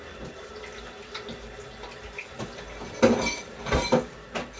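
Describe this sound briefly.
Kitchen tap running into a sink as rice is rinsed, with a few clatters of dishes against the sink.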